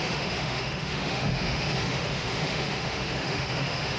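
Heavy tropical downpour drumming steadily on a car's windscreen and body, heard from inside the moving car, with a steady low rumble underneath.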